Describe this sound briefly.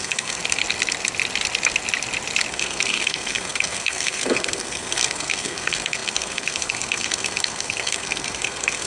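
Underwater sound on a coral reef: a dense, irregular crackle of sharp clicks, the typical snapping-shrimp crackle of a reef, over a steady hiss.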